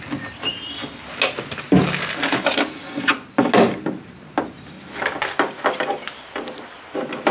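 Handling noise as a round plastic LED lamp is fitted against a Land Rover's front wing: irregular clicks, knocks and scrapes, the loudest about one and a half and three and a half seconds in.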